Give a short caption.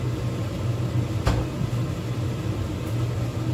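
Steady low mechanical hum from the kitchen.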